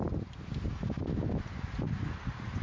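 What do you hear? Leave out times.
Wind buffeting the microphone: a loud low rumble that swells and drops with the gusts.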